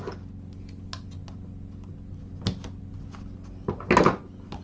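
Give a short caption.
Paper and adhesive tape being handled on a craft mat: scattered small clicks, scratches and rustles as tape is peeled and pressed onto card.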